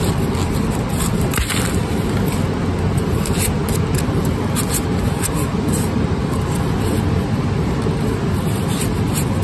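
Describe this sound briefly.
Steady low outdoor rumble.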